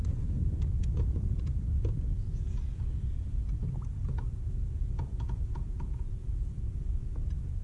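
Steady low rumble of wind and water around a small boat, with scattered light clicks and knocks.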